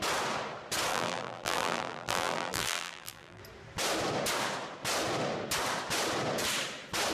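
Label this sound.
handgun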